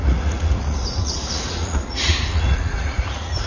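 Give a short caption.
Woodland ambience: a steady low rumble of wind on the microphone.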